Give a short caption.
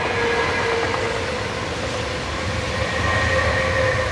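A Stadler FLIRT electric multiple unit passes.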